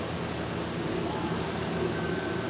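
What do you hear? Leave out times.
Walter Helitronic Vision CNC tool grinder running its warm-up program: a steady machine hum with several steady tones.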